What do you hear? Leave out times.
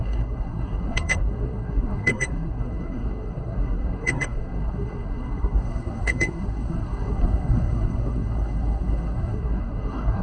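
Steady low drone of engine and road noise inside a moving truck's cab.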